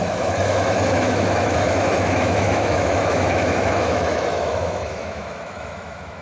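Electric light rail train with an overhead pantograph passing close by at speed. Its running noise swells as it arrives, stays loud for about four seconds, then fades as it moves away.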